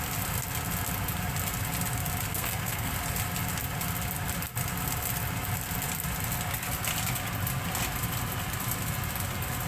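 A steady low hum like a small motor or fan running, under an even hiss from rice frying in a non-stick pan, with a single brief click about four and a half seconds in.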